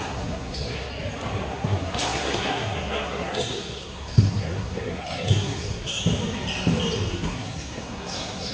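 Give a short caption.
Basketball bouncing on a hardwood gym floor.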